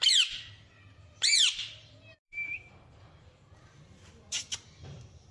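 Male Indian ringneck parrot giving two loud, harsh squawks about a second apart, each sweeping down in pitch. A short whistled note follows, then a brief sharp call near the end.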